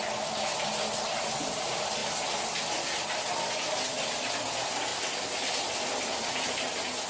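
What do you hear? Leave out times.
Shower running: water spraying from a shower head and pouring from a waterfall spout, splashing onto rock walls, a steady rushing hiss.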